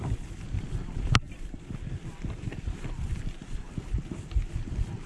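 Wind buffeting a mountain bike's on-board camera microphone as the bike rolls over a dirt singletrack, a constant low rumble with irregular surges. One sharp knock from the bike about a second in.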